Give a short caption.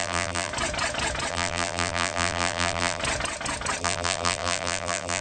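Lister CS single-cylinder, compression-start stationary diesel engine running steadily, its firing strokes making a fast, even beat.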